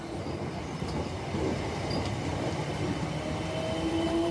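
Electric multiple-unit passenger train running, a low rumble growing steadily louder, with a traction-motor whine that rises and strengthens near the end as the train pulls away under power.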